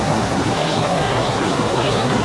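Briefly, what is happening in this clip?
Steady outdoor background hiss with a few faint bird chirps.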